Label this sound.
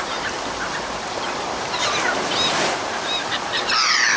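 bird calls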